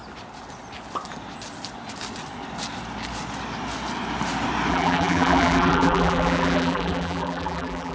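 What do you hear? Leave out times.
Footsteps on a roadside pavement.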